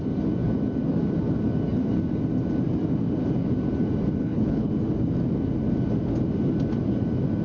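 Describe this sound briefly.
Steady cabin drone of a Boeing 737-700 on descent, heard from a window seat beside the wing: the low rush of airflow and the CFM56-7 turbofan blend into an unchanging roar with a faint thin whine held above it.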